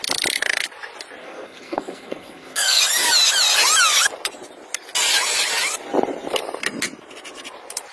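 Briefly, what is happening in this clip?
Small electric drill in a wooden drill-press stand drilling holes in a grey plastic ring, in several short bursts.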